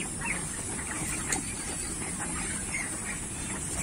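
Broiler chickens calling faintly, with scattered short high chirps and peeps throughout.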